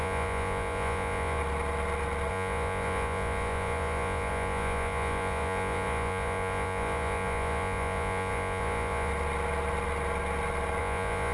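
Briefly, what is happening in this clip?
Ultralight trike's engine running at a steady cruise in flight: a constant drone made of many steady tones, with no change in pitch or loudness.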